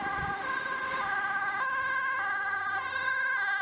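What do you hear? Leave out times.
Dutch ambulance's two-tone siren, stepping back and forth between a high and a low note over engine and traffic noise.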